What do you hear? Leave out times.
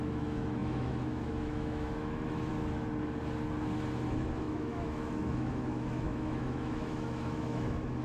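Motorboat engine running steadily at speed, one unchanging drone, over the rush of water and spray off the hull.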